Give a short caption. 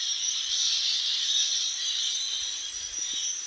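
Massed chattering of a huge flock of blackbirds: a dense, unbroken, high-pitched din.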